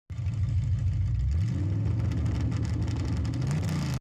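Loud car engine revving, heard from inside the cabin: it comes in suddenly, climbs in pitch about one and a half seconds in, and holds at the higher revs.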